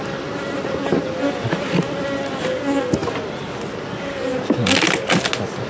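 Honeybees buzzing over an open hive, one flying close with a steady, slightly wavering hum. About four and a half seconds in, a short burst of sharp clicks and scraping as the hive's plastic frames are handled.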